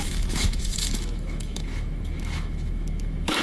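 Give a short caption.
Light rustling and small clicks of weapons and gear being handled.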